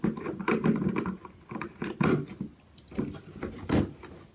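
Irregular clicks and light knocks of small objects being handled on a desk, with two sharper knocks about two and four seconds in.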